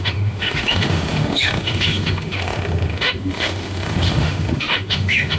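Cage finches, zebra finches and a society finch, chirping with many short calls, some in quick runs of repeated notes, among light flutters and small knocks.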